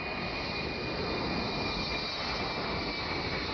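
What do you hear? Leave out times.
Embraer 195LR's twin CF34-10E turbofan engines at takeoff thrust during the takeoff roll, growing steadily louder as the jet rolls past. A thin high whine drifts slightly lower in pitch.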